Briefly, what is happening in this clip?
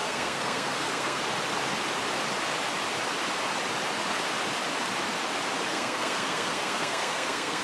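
Shallow rocky stream rushing over stones through a white-water riffle: a steady, even rush of water.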